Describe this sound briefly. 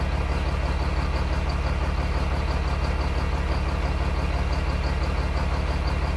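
A large engine, such as a tractor's diesel, running at a steady speed.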